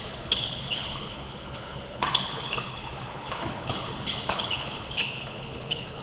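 Badminton rackets striking a shuttlecock in a fast doubles rally: a string of sharp pings and clicks, several coming in quick succession, each with a short high ring.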